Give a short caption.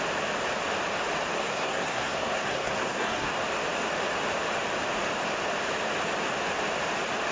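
Heavy rain falling steadily, a loud even hiss that does not let up.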